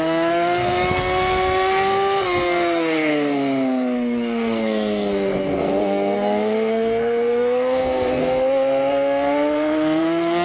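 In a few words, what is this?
motorcycle engine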